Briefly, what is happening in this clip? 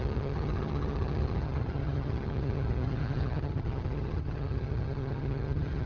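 Caterpillar M314F wheeled excavator's diesel engine running, its level rising and falling as the hydraulics work the boom and bucket, with occasional knocks.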